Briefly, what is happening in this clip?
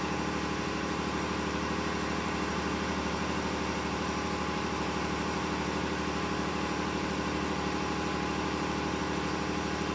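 Steady drone of running engine machinery, unchanging in pitch and loudness throughout.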